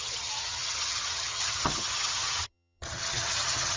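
Hot oil sizzling in a frying pan as a wet blended onion-and-tomato paste goes in over a cumin and mustard-seed tempering; a steady hiss that cuts out abruptly for a moment about two-thirds of the way through, then carries on.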